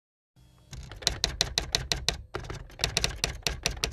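Computer keyboard typing: quick, even keystroke clicks, about six a second, with a short pause about two and a half seconds in.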